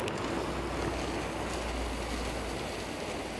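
Wood pellets pouring from a plastic bag into the steel hopper of a Yoder YS640s pellet grill: a steady rushing hiss that drops off abruptly at the very end.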